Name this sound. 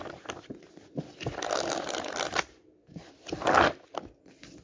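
book pages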